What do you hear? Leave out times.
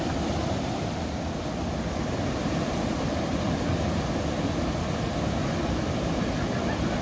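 Whitewater of a class II river rapid rushing steadily, a dense, unbroken hiss of churning water with no change in level.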